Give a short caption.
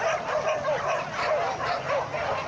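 Many leashed dogs barking together in a dense, unbroken chorus of overlapping short calls.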